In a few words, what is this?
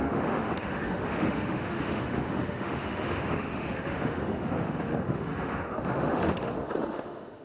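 wind noise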